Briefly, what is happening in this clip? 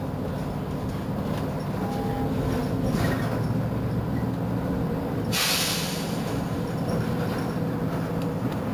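Mercedes-Benz Citaro C2 city bus heard from inside while under way: its engine and drivetrain run steadily with road noise, the engine note shifting with speed.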